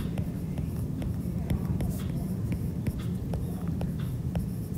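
Stylus tip tapping and sliding on a tablet's glass screen in handwriting: a faint, irregular run of small clicks over a low steady hum.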